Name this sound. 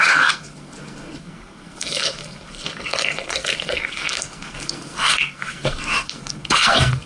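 dough mixing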